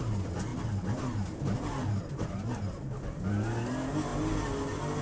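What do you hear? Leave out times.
BMW M3X rally car's engine heard from inside the cockpit, held at high revs under full throttle.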